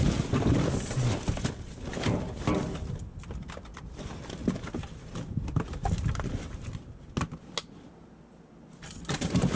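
Rummaging in a dumpster: irregular knocks, rustles and clatter of boxes and discarded items being moved about. It eases off about seven and a half seconds in, then more clatter comes near the end.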